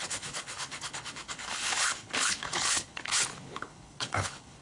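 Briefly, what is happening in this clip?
Pencil lead scratching on textured paper while drawing small circles.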